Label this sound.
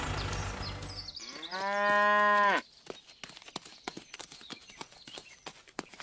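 cow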